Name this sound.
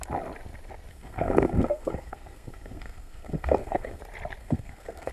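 bubbles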